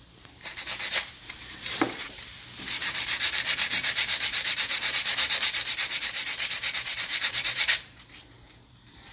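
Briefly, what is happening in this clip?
An 80-grit sanding block rasps against the inside prong of a grille-shutter actuator case, filing it down with rapid back-and-forth strokes. The sanding comes in several runs.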